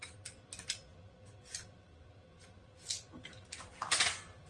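Metal clicks and short sliding scrapes from a Blackout Defense Quantum AR-15's parts as the rifle is handled, with a longer, louder scrape about four seconds in.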